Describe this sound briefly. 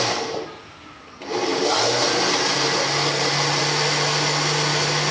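Electric blender running, blending mango pieces, yogurt and sugar into lassi.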